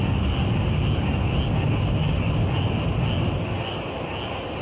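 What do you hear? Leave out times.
Steady, finely pulsing chorus of night insects.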